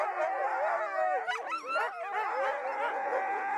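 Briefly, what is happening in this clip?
Several harnessed husky sled dogs howling and yipping together, a chorus of overlapping wavering calls.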